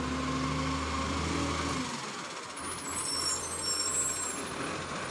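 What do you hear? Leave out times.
Side-loading recycling garbage truck pulling up.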